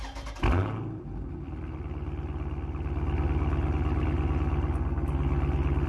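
Car engine starting at the exhaust: a short crank, a quick rev as it catches about half a second in, then a steady, evenly pulsing idle out of the tailpipe.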